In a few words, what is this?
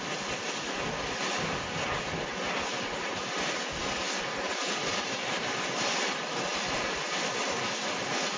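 torch flame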